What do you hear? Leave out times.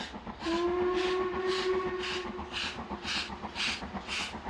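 Steam locomotive working hard with a train.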